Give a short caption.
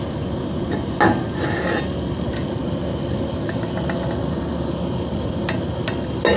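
Clinks and clatter of a metal lid and pot being handled on a rice cooker.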